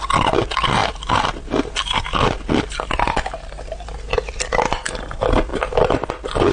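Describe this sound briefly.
Hard, solid ice being bitten and chewed close to a clip-on microphone: a dense, irregular run of loud crunches and cracks.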